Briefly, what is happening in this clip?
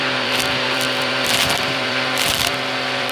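Vacuum cleaner running steadily, its motor a hum with several held tones, as the nozzle sucks dry soil, grit and small debris off a textured mat.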